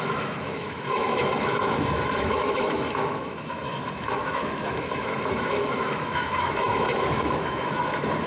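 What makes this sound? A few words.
train noise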